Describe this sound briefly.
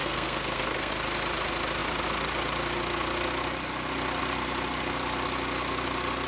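Frontier OS18 band sawmill running steadily under load, its gas engine driving the blade through a locust log.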